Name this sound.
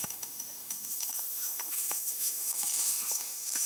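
insect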